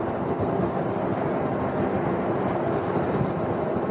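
Steady rush of wind and road noise from riding an electric Razor mini dirt bike at road speed, with a faint steady tone underneath.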